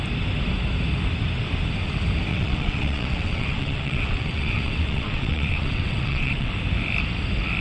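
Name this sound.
frog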